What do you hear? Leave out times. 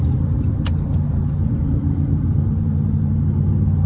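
SRT 392's 6.4-litre HEMI V8 heard from inside the cabin on the move.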